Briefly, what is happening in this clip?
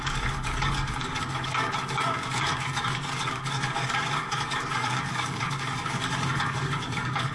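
Robust SD45 universal shredder running with a steady low hum while its rotating shaft grinds and snaps wood scraps and splinters in the hopper, with frequent sharp cracks.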